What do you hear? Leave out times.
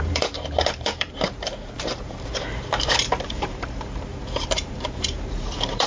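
Small cardboard product box being handled and slit open with a utility knife: irregular clicks, taps and short scrapes of the blade and cardboard, with items knocking lightly on the table.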